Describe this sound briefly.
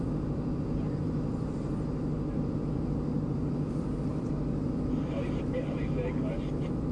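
Steady low drone of a boat's engine running under power, a hum that holds one pitch, while the sails are still furled.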